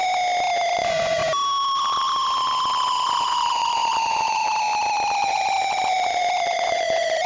Sound effects > Natural elements and explosions
Extremely Loud Noise 3
Loud, Edited, Firework